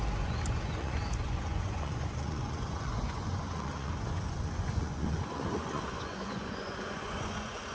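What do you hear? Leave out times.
Small box truck driving past on a narrow street.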